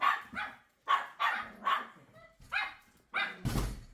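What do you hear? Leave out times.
Two Pomeranians barking over and over in quick, excited runs, alert barking at an arriving visitor.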